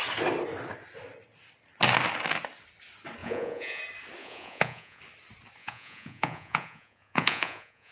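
Carrom striker and wooden carrom men clacking on a wooden carrom board: a handful of sharp wooden clicks, the loudest about one and a half seconds in and several quicker, lighter ones later on.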